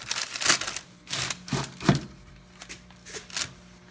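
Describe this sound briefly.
Plastic sheeting crinkling and rustling as it is spread and smoothed out by hand on a wooden workbench, with a few sharp knocks of wood on the bench.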